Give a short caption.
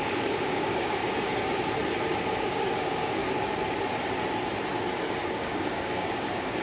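Steady, loud running noise of a twin-head HDPE blown film extrusion line, KS-FE55S: motors, air-ring cooling air and winding rollers together, with a few constant hum tones.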